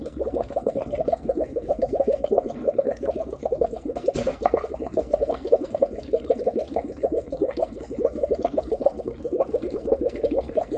Sound effects > Natural elements and explosions
Large cauldron water with small bubbles.